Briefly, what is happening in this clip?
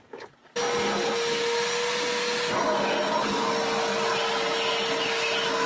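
Vacuum cleaner cleaning a car's interior. A few clicks and knocks come first.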